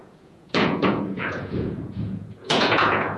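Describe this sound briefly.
Table football (foosball) table in play: a quick, irregular series of sharp knocks and clacks as the ball strikes the plastic players and table walls and the rods are snapped. It starts after a short quiet moment.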